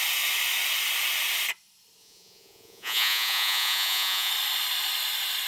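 Snap-on pneumatic vacuum brake bleeder gun hissing loudly as compressed air rushes through it, sucking air and brake fluid out of the brake line through the caliper's bleeder fitting. The hiss cuts off about one and a half seconds in and starts again about a second later.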